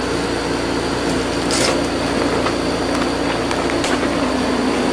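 Steady mechanical hum, with two brief knocks about two seconds in and again near four seconds.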